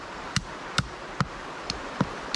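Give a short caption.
A knife being batoned down through a stick of dry split firewood, its spine struck with a rock.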